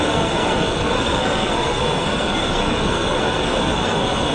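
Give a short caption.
Steady background hubbub of a busy exhibition hall: distant crowd chatter mixed into a constant din, with no distinct single event.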